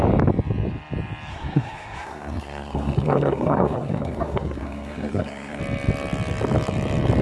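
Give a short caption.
Large RC Piper Cub's 160-size twin-cylinder four-stroke nitro engine running steadily in flight, a droning engine note.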